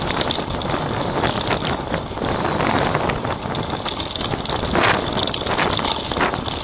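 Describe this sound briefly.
Riding a mountain bike on a dirt track: wind noise on the microphone over a steady rush of tyre and bike noise.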